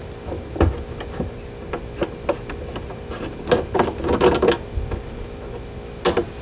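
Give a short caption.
Small screwdriver backing a screw out of the plastic cover of a 1990s Husqvarna sewing machine: a run of light, irregular clicks and ticks.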